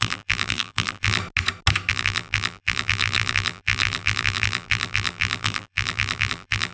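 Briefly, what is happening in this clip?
Fast typing on a computer keyboard.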